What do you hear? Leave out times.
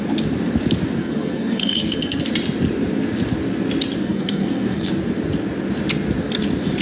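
Eating sounds close to the microphone.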